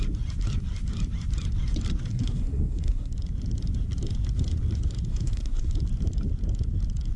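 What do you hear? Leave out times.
Wind buffeting the camera's microphone on open water: a loud, steady low rumble.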